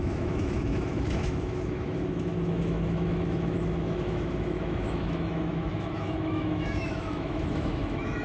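Mercedes-Benz Citaro C2 Hybrid diesel city bus standing at a stop with its engine idling, a steady hum. There are brief air hisses around the second second and just before the end, and a few short high squeaks late on.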